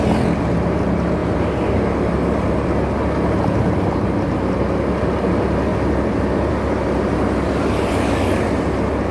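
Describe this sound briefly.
Motorbike running at riding speed, a steady engine hum under road noise, with a few brief higher sounds from passing traffic.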